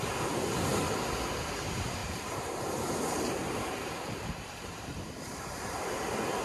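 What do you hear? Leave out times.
Ocean surf.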